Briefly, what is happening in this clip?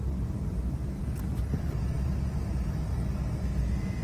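Steady low rumble of airliner cabin noise during the descent: engine and airflow noise heard from inside the cabin.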